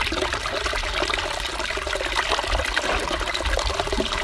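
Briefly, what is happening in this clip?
Water trickling and pouring steadily down a small gold-prospecting sluice box lined with a green mat, while wet paydirt is fed in by hand.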